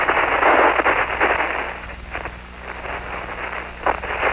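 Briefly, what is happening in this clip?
Open radio channel on the shuttle's air-to-ground link: static hiss and crackle that swells and fades irregularly, over a steady low hum.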